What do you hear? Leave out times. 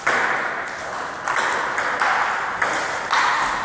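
Table tennis rallies.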